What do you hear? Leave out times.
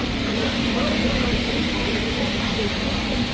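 Street ambience: indistinct voices of people nearby over a steady low hum and constant background noise.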